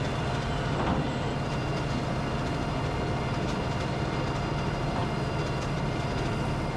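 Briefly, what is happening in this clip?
Steyr 9094 tractor's diesel engine running steadily while working a Trioliet feed mixer wagon.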